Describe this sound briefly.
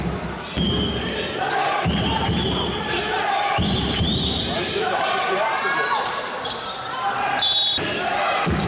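Live basketball game sound in a large sports hall: a ball bouncing on the court, sneakers squeaking in short high chirps, and voices of players and spectators in the hall's echo.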